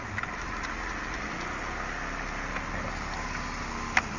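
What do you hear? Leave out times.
A steady low mechanical rumble, engine-like, with a few sharp clicks from hands handling a changeover switch and its wiring.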